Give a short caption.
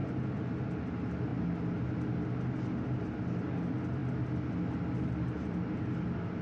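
Steady, loud mechanical drone with a low multi-tone hum, the constant machinery noise of an indoor shooting range.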